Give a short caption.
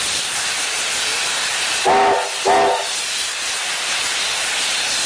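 New Zealand Railways JA-class steam locomotive blowing off through its lifting safety valves, a steady loud hiss that shows the boiler has reached full working pressure.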